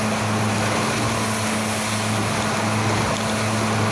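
Motorboat engine running at a steady cruising speed of about 22 miles an hour, a constant low drone, over the rush of wind and water past the hull.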